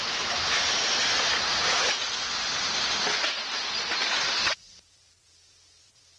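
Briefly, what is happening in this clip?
Loud rushing noise on the camcorder's microphone, like wind or handling noise.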